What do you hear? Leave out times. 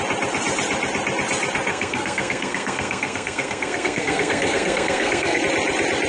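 High-pressure spray pump running steadily with a rapid, even pulsing beat while it drives insecticide spray up into coconut palms.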